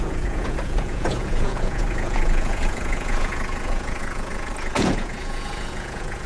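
The 1992 Toyota Hiace's 2.4-litre diesel idling with a steady low hum, with a few light clunks and one loud sharp knock about five seconds in.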